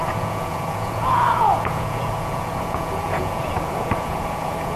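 A basketball bouncing on an outdoor court: four or five sharp, separate thuds, roughly one a second, over a steady hum. A brief call sounds about one and a half seconds in.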